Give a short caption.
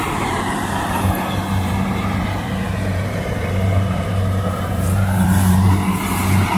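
Kubota rice combine harvester running as it cuts and threshes.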